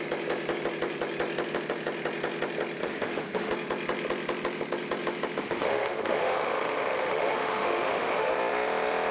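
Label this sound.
chainsaw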